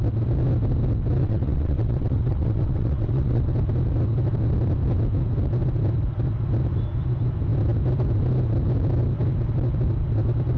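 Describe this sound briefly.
A loud, steady low rumble with slight rises and falls: wind buffeting the outdoor nest camera's microphone.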